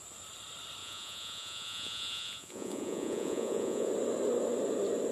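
King cobra hissing: a faint breath first, then about halfway through a loud, low-pitched rasping hiss that lasts about three seconds.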